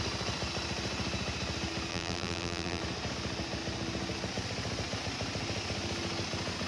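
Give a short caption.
Yamaha YZ450F's 450 cc single-cylinder four-stroke engine idling steadily, a fast, even run of exhaust pulses.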